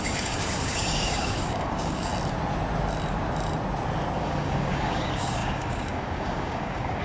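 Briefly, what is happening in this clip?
Daiwa BG spinning reel being cranked, its gears whirring in several spells.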